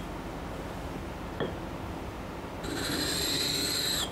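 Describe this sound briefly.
Japanese plane blade being sharpened on a wet waterstone.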